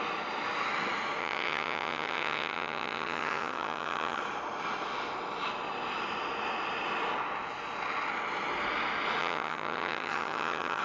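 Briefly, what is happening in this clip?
Heat gun blowing steadily, warming the engine's front cover so that it can be pulled free.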